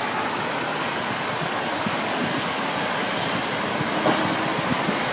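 Steady road traffic noise, with a brief slightly louder sound about four seconds in.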